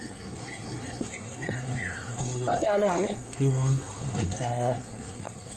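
People's voices talking indistinctly, after a quieter stretch with a few faint high chirps and sharp clicks.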